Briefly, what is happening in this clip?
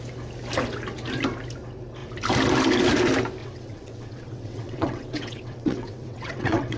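Sponge soaked in soapy dish-soap water squeezed by hand, water gushing out in four louder spells.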